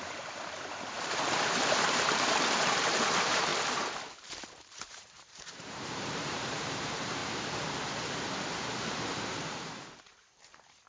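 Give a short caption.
A forest stream running, a steady rush of water.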